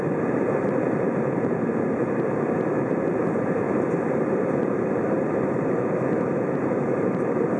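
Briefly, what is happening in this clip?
Steady in-flight cabin noise of an Airbus A320: engine and airflow rumble heard inside the cabin, with a faint steady hum on top and no change in level.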